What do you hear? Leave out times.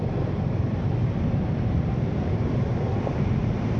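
Steady road noise from a vehicle being driven in traffic: a low engine and tyre rumble.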